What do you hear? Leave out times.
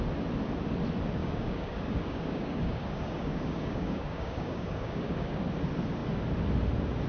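Train washing plant running, a steady rushing noise of water spray and machinery on a passing train.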